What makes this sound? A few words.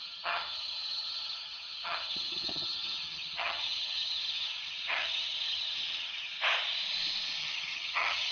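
model locomotive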